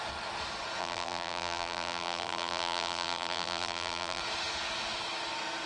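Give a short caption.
Boeing 777-200 airliner's jet engines running at low power as it taxis, a steady whine with several held tones.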